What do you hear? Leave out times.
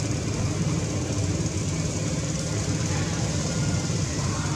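Steady low rumble of vehicle engines and traffic, with faint distant voices and a few light clicks.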